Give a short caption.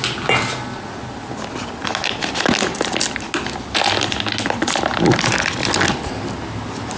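Kitchen handling sounds: cream cheese being unwrapped and dropped into a stainless steel mixing bowl, with crinkling and tearing of the wrappers and a spatula knocking on the bowl. Irregular rustles and sharp clicks.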